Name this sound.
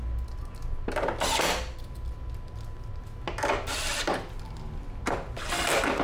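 plastic parts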